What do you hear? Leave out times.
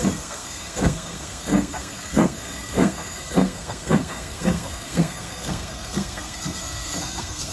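BR Standard Class 4MT 4-6-0 steam locomotive No. 75029 pulling away with a goods train: about a dozen loud exhaust chuffs that quicken as it gets going. They give way to a steady hiss of steam and the rumble and clicks of the freight wagons' wheels rolling past.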